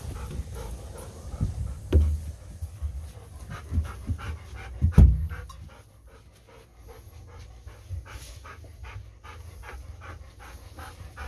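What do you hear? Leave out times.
A dog panting in a quick, steady rhythm after a walk.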